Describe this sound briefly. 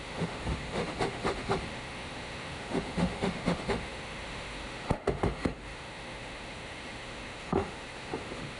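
Navel orange rubbed against a stainless steel box grater, zesting it in quick runs of rasping strokes over a steady hiss.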